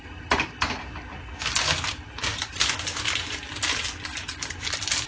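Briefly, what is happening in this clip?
A gas hob burner running with a low steady hum under a simmering pot.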